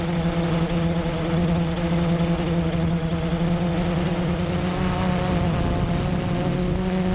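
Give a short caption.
Blade 350QX quadcopter's four brushless electric motors and propellers whining steadily, heard from the onboard camera, loud and close.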